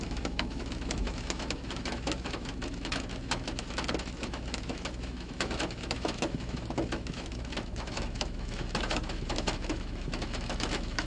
Soundscapes > Indoors
RAINGlas-Samsung Galaxy Smartphone, CU On Car Roof Nicholas Judy TDC
Raining on a car roof.
car, Phone-recording, rain, roof